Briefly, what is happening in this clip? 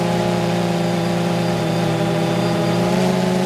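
A camera drone's electric motors and propellers hum steadily at one pitch.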